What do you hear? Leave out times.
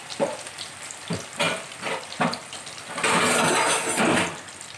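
Battered mock-chicken pieces deep-frying in hot oil in a steel pot.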